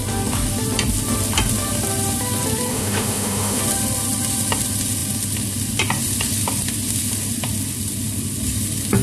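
Sliced white onion frying in hot oil in a pan, sizzling steadily as it is stirred. A few sharp clicks from the utensil on the pan, with a short cluster of louder knocks near the end.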